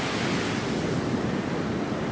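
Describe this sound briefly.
Surf breaking and washing up the beach: a steady rushing hiss that swells now and then, with wind buffeting the microphone.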